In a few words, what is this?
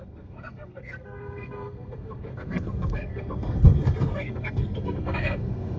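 traffic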